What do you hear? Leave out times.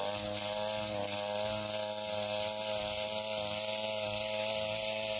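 Backpack brush cutter engine running at working speed while its cutting head sweeps through dry, dead grass.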